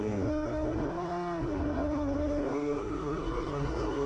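FlyZone Super Cub RC plane's electric motor and propeller whining in flight. The pitch steps up twice in the first second and a half as the throttle changes, drops back, then holds steady.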